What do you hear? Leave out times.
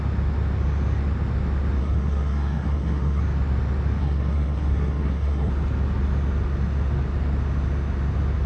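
A steady low hum with a hiss over it, unchanging throughout.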